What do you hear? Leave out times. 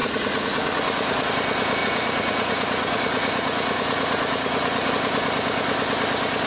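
Harbor Freight 8-ton air-over-hydraulic ram's air-driven pump running with a loud, rapid, steady chatter, building hydraulic pressure to extend the ram and swing the tubing bender's arm.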